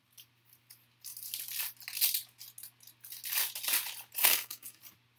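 Foil trading-card pack wrapper crinkling and tearing in the hands as it is opened, in a run of irregular rustles over a few seconds.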